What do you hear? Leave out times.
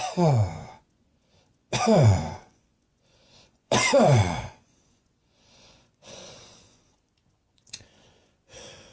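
A person coughing hard in repeated fits, several bouts trailing off in a falling, voiced cough.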